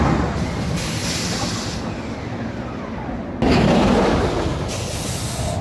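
Steel roller coaster train running past on its track, a steady rumble with hissing. About three and a half seconds in, a sudden louder rush of noise cuts in and slowly fades.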